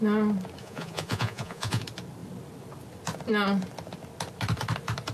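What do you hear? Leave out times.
Typing on a computer keyboard: three short bursts of key clicks.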